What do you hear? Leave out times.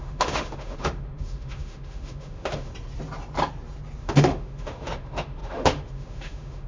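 Cardboard trading-card hobby box handled and opened by gloved hands: scattered light knocks and taps as the box and its lid are set down and lifted, about seven over the stretch, over a steady low hum.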